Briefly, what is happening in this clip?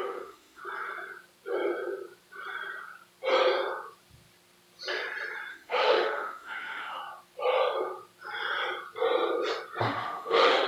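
A man breathing hard and rhythmically from exertion during kettlebell swings and burpees.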